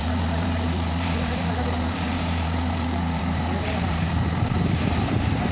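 Duomatic track tamping machine at work packing ballast under the sleepers: its diesel engine runs with a steady low drone, and a rushing noise swells and fades about every second or so as the tamping unit works.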